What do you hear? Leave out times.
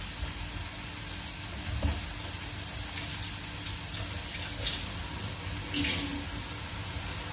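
Kitchen tap water running into a steel sink while salad leaves are rinsed, with scattered knocks and clatter of bowls and utensils. Under it is the steady hiss of a potato galette frying in olive oil in a pan.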